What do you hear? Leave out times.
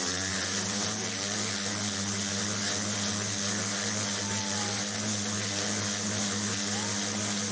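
Several motorcycle engines running together inside a steel-mesh globe-of-death cage, a loud steady drone.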